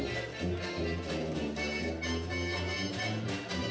neoscenes: folk band at the Artisan